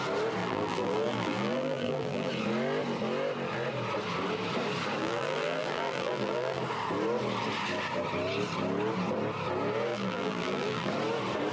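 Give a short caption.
SUV doing a burnout: its engine is held at high revs that dip and climb back again several times, over continuous tyre squeal and skidding.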